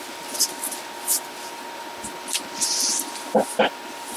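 Light rustling and scratching of a pinstriped baseball jersey's fabric being handled and unfolded, in short scattered bursts, with two short louder sounds about three and a half seconds in. A faint steady tone runs underneath.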